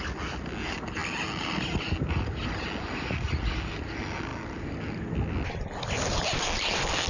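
Wind rumbling on the microphone at the seashore. About five and a half seconds in, a louder rough rustling and scraping noise takes over.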